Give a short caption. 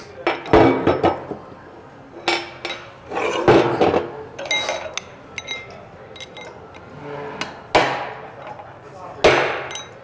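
Hammer striking a steel punch set against a pump bearing's inner race, driving the bearing out of its housing in the pump foot.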